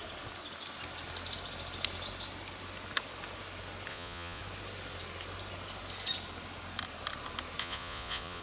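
Wild birds calling in scrubland: short high chirps and quick twittering trills, twice in longer runs, over a steady low hum.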